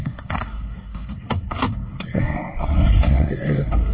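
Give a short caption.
Ignition key clicking in a 2015 Audi A3's lock.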